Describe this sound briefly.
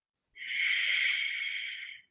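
A woman breathing hard and audibly through the throat while holding boat pose, a core-strength hold.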